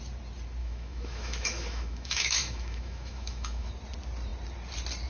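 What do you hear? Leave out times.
Folded newspaper strips rustling and crinkling in brief, scattered bursts as they are handled.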